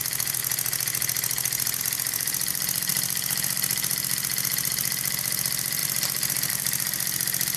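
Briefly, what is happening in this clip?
Small single-acting spool valve model engines running on low-pressure air: a fast, even exhaust beat over a steady hiss of escaping air.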